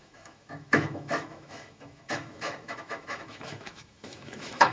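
Scattered light clicks and knocks of metal parts being handled on a bandsaw as its blade guide is adjusted by hand, with a sharper knock near the end; the saw itself is not running.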